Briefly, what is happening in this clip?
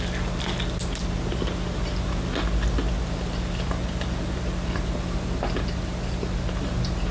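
A person biting and chewing a fried chicken leg, close to the microphone: irregular small crunches and wet mouth clicks.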